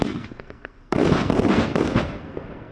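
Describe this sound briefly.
Panda Fireworks PS-23120 26-shot fireworks cake firing its shots one after another.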